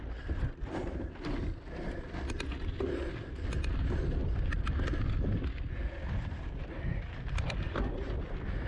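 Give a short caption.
Cross-country mountain bike ridden fast over rocky, gravelly singletrack, heard from a camera mounted on the bike. Tyres rumble and crunch over stones, with wind buffeting the microphone and frequent sharp rattles and clicks from the bike over bumps.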